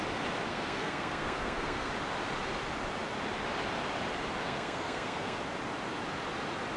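Steady rushing noise of jet airliner engines, even in level throughout.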